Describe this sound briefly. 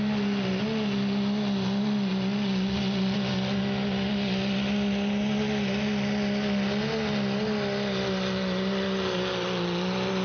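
Turbodiesel pickup engines held at full throttle under heavy load while pulling a sled, a loud steady high-revving drone.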